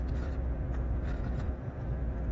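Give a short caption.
Wooden-handled carving knife slicing into a thin wooden board: a string of faint, short, crisp snicks as the blade cuts feather lines.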